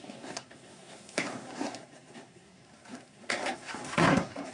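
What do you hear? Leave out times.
A power washer's long electrical cord being cut and handled: sharp snips and knocks scattered through, with longer stretches of rustling and scraping as the cord is pulled and gathered.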